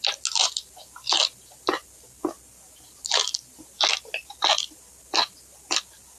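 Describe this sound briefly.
Close-miked chewing of soft braised pork leg and rice.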